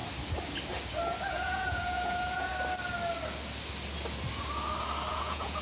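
A rooster crows once, a long held note of about two seconds that dips at the end. From about four and a half seconds in, a rapid run of clucks follows, about five a second.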